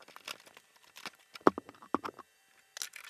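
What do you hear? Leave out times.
Metal lathe running with a steady high whine.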